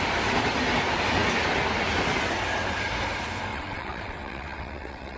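Red passenger coaches of a train running past at speed, with loud wheel-on-rail noise that fades from about three seconds in as the last coach pulls away.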